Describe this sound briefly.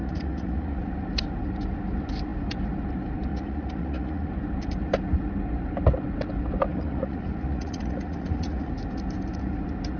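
Irregular sharp clicks and snaps of small resin supports breaking off 3D-printed parts, over a steady low background hum.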